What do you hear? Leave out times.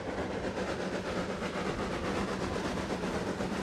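Steam whistle of the narrow-gauge steam locomotive 11sm.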